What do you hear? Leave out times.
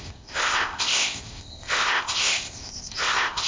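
A small metal toy shovel scooping unhusked rice grains and tipping them into a plastic toy trailer. About ten short rustling, pattering bursts of grain come one after another, with brief pauses between.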